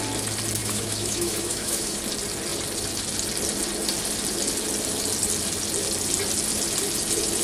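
A pat of butter melting on a hot griddle, sizzling with a steady frying hiss and faint crackles that grows slightly louder towards the end.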